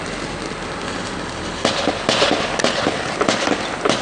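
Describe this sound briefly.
Dominator July's Surprise fountain-to-aerial hybrid firework: a steady fountain hiss.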